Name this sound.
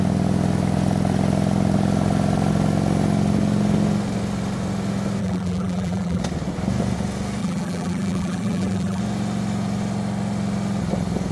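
motorcycle engine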